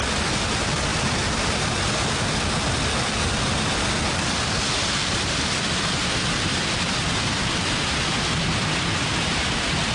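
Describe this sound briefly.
Steady rush of wind buffeting the microphone of an action camera on a motorcycle at highway speed. The engine's faint drone sits underneath.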